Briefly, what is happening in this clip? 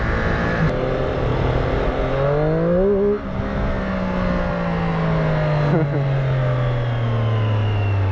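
Triumph Street Triple 765 RS inline three-cylinder engine heard from on board, its pitch rising and falling again and again as the bike accelerates and slows through a run of bends.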